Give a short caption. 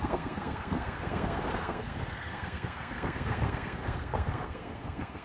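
Wind buffeting the microphone over the steady engine and road noise of a moving vehicle.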